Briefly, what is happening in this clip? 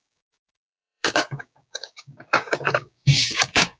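Tarot cards being shuffled by hand: an irregular run of quick card snaps and light taps.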